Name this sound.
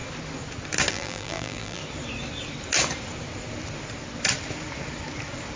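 fish cleaning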